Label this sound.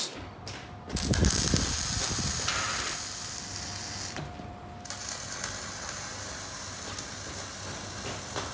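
machinery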